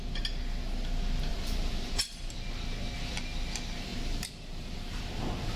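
Small metal clinks and knocks of knuckle-guard mounting hardware being handled and fitted on a motorcycle handlebar, over a steady hiss of background noise.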